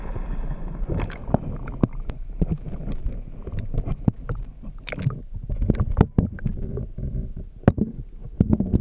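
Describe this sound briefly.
Underwater sound through a waterproof camera housing: a muffled low rumble with dense clicking and knocking from water and handling against the housing.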